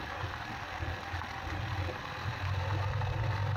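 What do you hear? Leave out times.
Small motorcycle engine running while riding over a gravel road, with a low drone that swells and eases.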